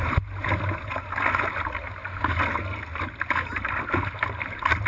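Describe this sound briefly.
Surf water rushing and splashing around a camera mounted at water level on a surfboard's nose, a steady wash of whitewater with a low rumble beneath.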